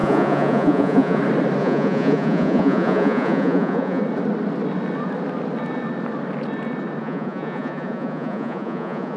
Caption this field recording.
A train passes through a rail crossing on its return from Hel.